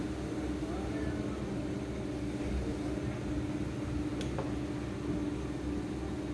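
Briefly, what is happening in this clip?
Steady machinery drone: a constant low hum with a few fixed tones, holding level without a break.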